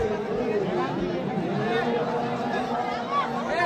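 Dense crowd of many voices calling and chattering over one another, a steady mass of overlapping voices.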